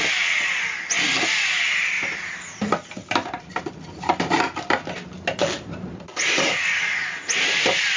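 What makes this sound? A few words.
power drill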